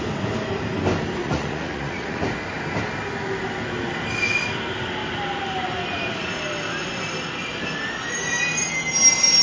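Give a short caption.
JR Central 313 series 8000-subseries six-car electric train running into a platform and braking to a stop.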